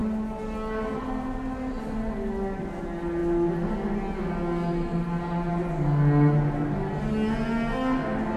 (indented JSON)
{
  "title": "Montreal: Berri-UQAM metro (cello) - Berri-UQAM metro (cello)",
  "date": "2008-10-09 11:09:00",
  "description": "equipment used: M-Audio MicroTrack II\ncello in Berri-UQAM metro tunnel",
  "latitude": "45.51",
  "longitude": "-73.56",
  "altitude": "27",
  "timezone": "America/Montreal"
}